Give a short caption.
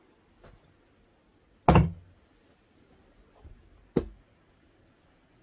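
A steel ingot mold knocked against a firebrick to free a freshly cast aluminium ingot: a few light taps.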